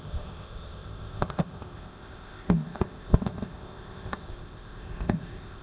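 Powerboat's engine running with a steady low drone, with a string of irregular sharp knocks over it, the loudest about two and a half seconds in.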